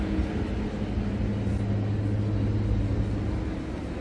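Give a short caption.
Busy city street ambience: passers-by talking over a steady low hum of traffic.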